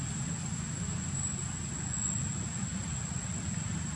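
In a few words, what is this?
ambient noise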